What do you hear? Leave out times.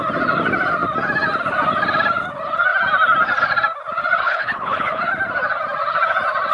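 Spawning-season chorus of many brown frogs (san-gaeguri) calling together in a pond: a dense, unbroken mass of overlapping calls.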